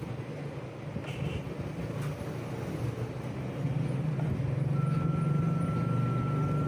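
A steady low mechanical hum, a little louder from about halfway through, with a faint thin steady tone over its last two seconds. It cuts off abruptly near the end.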